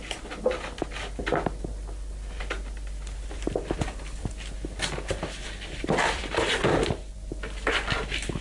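A cat scrambling into a cardboard box: cardboard rustling and scraping, with scattered knocks of paws and box against the floor. The loudest scraping comes a little past halfway, with another burst near the end.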